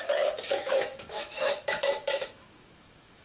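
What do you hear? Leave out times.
A metal spoon clinking and scraping against a can and a ceramic bowl as thick coconut cream is scooped out.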